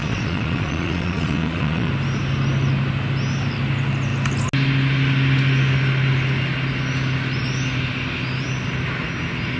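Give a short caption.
Steady low engine-like drone that shifts to a new pitch a few times, with faint short high chirps repeating above it.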